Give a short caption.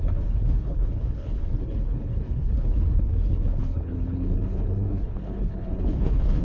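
Mazda RX-8's 1.3-litre two-rotor Renesis rotary engine, heard from inside the cabin at track pace. Its revs climb and drop again several times over a constant low rumble, with a few brief sharp ticks.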